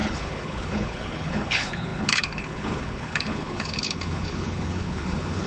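Light metallic clicks and clinks, four or five between about one and a half and three and a half seconds in, as small steel parts such as a plunger washer are fitted by hand into a Zexel six-cylinder inline diesel injection pump. A steady low rumble runs underneath.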